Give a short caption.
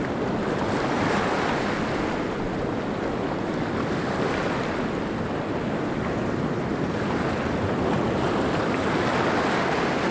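Small waves lapping onto a rocky sand beach.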